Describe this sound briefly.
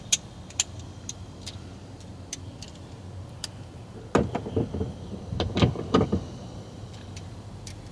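Small metal hand tools, a socket and wrench, being handled: scattered light clicks and clinks.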